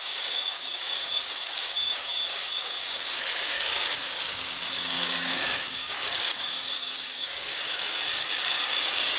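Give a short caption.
Electric angle grinder running with an abrasive disc against the steel of a 20 lb propane tank, a steady high whine under a harsh grinding hiss.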